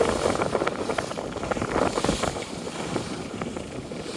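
Wind buffeting the microphone aboard a sailing yacht under way, a rough rushing noise that swells and dips.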